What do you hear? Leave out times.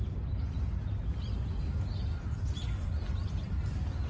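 Small birds chirping over a steady low rumble.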